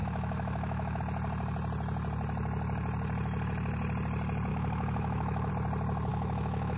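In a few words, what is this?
diesel engine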